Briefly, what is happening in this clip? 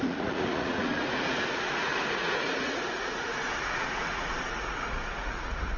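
A steam-hauled train runs through, led by a class 58 steam locomotive: it approaches, goes by, and a long string of old passenger coaches rolls past with their wheels running on the rails.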